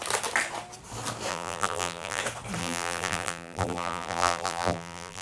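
Cardboard box flaps and a bubble-wrapped package being handled, with irregular rustling and crinkling crackles of plastic and cardboard.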